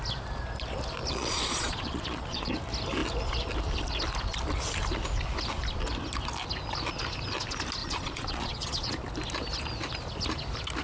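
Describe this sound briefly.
People eating braised kimchi and rice: chewing and mouth sounds, with many sharp clicks of spoons and chopsticks against bowls scattered throughout.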